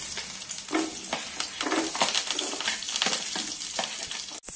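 Sliced shallots sizzling as they drop into hot oil in a stainless steel kadai, with a metal spoon repeatedly scraping and pushing them off a plate.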